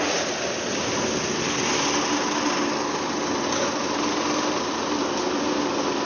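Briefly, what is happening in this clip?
Plasser ballast tamping machine running: a steady engine-and-hydraulic drone with a strong even hum.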